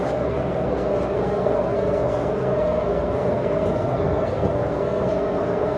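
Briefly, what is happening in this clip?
Steady machine hum with two held tones, running evenly, with a few faint clicks.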